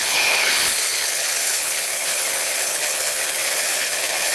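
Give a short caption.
Power drill with a long masonry bit boring into a boulder of copper-nickel ore.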